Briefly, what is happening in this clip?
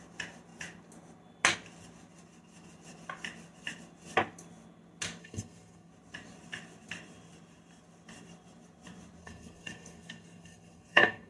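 Wooden rolling pin rolling out dough on a flour-dusted granite counter: soft rubbing and scraping, broken by scattered knocks and taps as the pin and hands touch down on the stone. A faint steady hum runs underneath.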